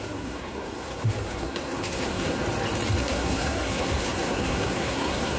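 Barbecue sauce squeezed from a plastic squeeze bottle over pork ribs in a metal oven tray: a few soft squelching thuds over a steady background hiss, with a sharp click near the end.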